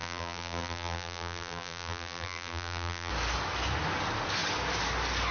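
A crumpled plastic bag being dabbed repeatedly onto wet acrylic paint on a canvas, a rhythmic crinkly patting about three times a second, texturing the black paint so that it dries wrinkly. A low steady rumble runs underneath.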